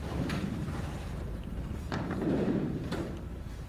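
An aluminium aircraft wing being hauled by webbing straps into a wooden cradle: rubbing and scraping with three sharp knocks, the loudest stretch about two and a half seconds in.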